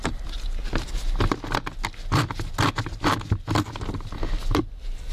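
Rapid, irregular clicking and scraping of a 5.5 mm socket on a hand driver turning a small screw out of the plastic cabin filter housing cover. It stops about four and a half seconds in.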